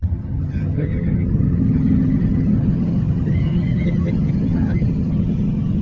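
Steady low drone of vehicle engines and road noise heard from inside a moving car, with a motorcycle close alongside. A short laugh comes about a second in.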